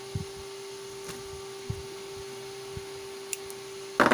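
A steady electrical hum, with faint soft knocks from hands handling a thin headphone wire and one short louder sound near the end.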